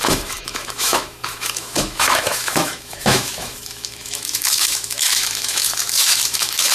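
Plastic shrink wrap being torn off a trading card box, then a foil card pack crinkled and torn open: irregular crackling and rustling bursts, loudest near the end.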